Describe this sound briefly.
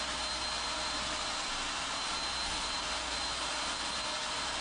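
Corded electric drill running continuously as it bores a hole through thick steel without a pilot hole: a steady motor noise with a thin high whine held throughout.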